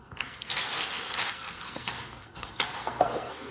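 Rustling and a few light clicks and knocks as items and packaging are handled on a countertop.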